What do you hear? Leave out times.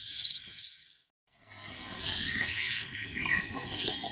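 Crickets and other night insects trilling in steady high, even tones, with a pulsing chirp. After a brief gap, faint scattered bird calls sound over the insects' continuing high hum.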